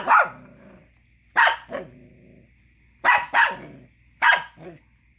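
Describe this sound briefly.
Chihuahua puppy barking repeatedly in short runs of one to four sharp barks with brief pauses between.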